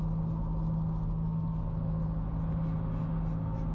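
Steady drone of a 2005 Nissan Xterra at highway speed, heard from inside the cab: its crate-rebuilt V6 engine running evenly under the road and tyre noise.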